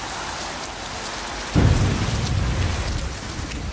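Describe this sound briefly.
Torrential rain pouring steadily onto a street.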